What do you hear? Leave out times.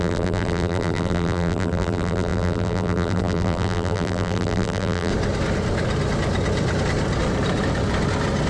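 Tractor engine running steadily, pulling a trailed winged reaper through a standing cereal crop, with the mechanical rattle of the reaper's sickle bar and sweeping reel arms as it cuts. The sound holds even, without change in speed or load.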